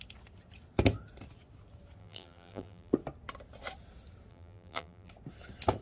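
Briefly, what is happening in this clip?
Sharp metal clicks, clanks and scrapes as a slotted steel angle bracket is levered against a small transformer's steel frame to pry it apart; some of the clicks come in quick rattling runs.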